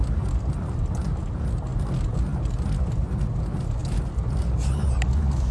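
Steady low rumble of road and engine noise inside a car's cabin.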